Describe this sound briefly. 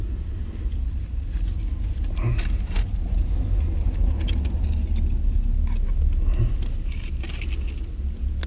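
Handling noise of ABS pipe fittings and a can of ABS cement worked by gloved hands: scattered clicks and rattles over a steady low rumble.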